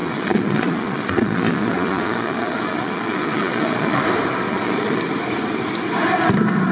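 A huge pot of chicken curry simmering over a wood fire while a long ladle stirs through it: a steady cooking noise with scattered sharp clicks.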